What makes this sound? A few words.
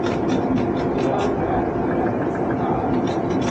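room ambience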